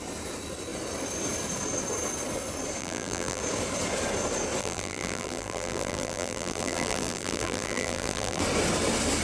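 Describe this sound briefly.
Empty coal hopper wagons of a long Babaranjang coal train rolling slowly past on a curve, a steady rumble of steel wheels on the rails.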